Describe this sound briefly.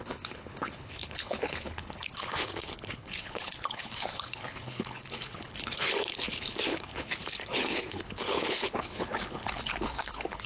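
Close-miked eating: irregular crisp crunches and cracks with chewing as shell-on shrimp are bitten and their shells peeled.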